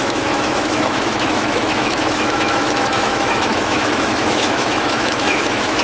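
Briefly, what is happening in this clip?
Tractor engine running steadily while its PTO drives a forage wagon picking up cut grass for silage. The pick-up and drive make a continuous mechanical clatter with many small ticks and a faint steady whine.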